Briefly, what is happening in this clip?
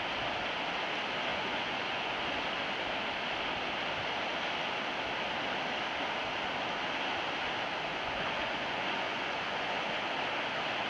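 River rapids rushing, a steady, loud wash of whitewater.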